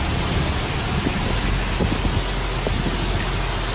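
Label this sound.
rain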